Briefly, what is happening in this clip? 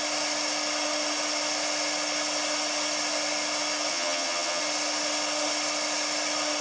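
Spindle of a Tiptopcnc 1325 CNC router running steadily while its small carving bit cuts relief detail into MDF board. It makes an even motor whine with a constant hum and hiss, with no change in level.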